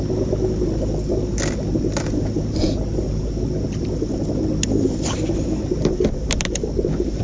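Steady low hum and rumble of a bass boat's electric trolling motor, carried through the deck, with a few light clicks and taps of tackle being handled.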